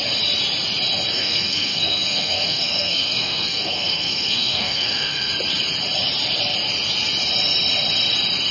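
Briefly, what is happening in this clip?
Tropical rainforest morning ambience: a steady, high-pitched drone of insects such as cicadas.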